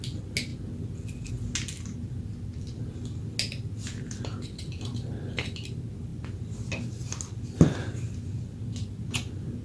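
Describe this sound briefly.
Carving knife slicing basswood by hand: faint, irregular small clicks and snicks as shavings are cut.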